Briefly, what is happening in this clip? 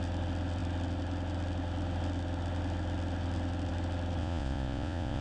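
Single-engine Cessna's piston engine and propeller droning steadily in flight, heard from inside the cabin: a strong low hum with a steady higher tone above it, unchanging throughout.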